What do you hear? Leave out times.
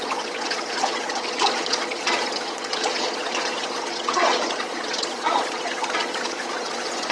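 Steady trickle of swimming-pool water.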